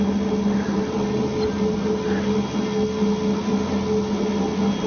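A steady, unchanging hum over a constant hiss.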